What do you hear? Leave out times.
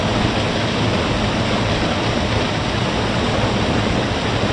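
River water rushing steadily, a loud, even wash of flowing water.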